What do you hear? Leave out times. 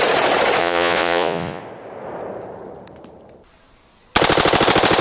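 Automatic fire from an AR-15-pattern rifle with a Bravo Company 16-inch mid-length upper on a full-auto lower.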